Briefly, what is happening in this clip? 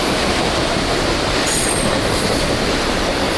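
Freight train rolling past: a loud, steady rumble of steel wheels on rail, with knocks over rail joints and some high wheel squeal.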